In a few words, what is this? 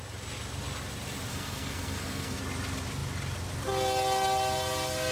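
train horn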